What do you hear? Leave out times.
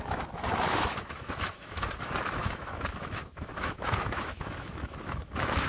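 Strong wind buffeting the camera microphone: a loud, rough rush with a low rumble that swells and eases in irregular gusts.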